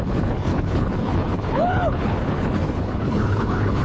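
Yamaha outboard motor driving a small aluminium tinny at speed, running steadily with wind on the microphone and water rushing past the hull. A short rising-and-falling tone sounds about two seconds in.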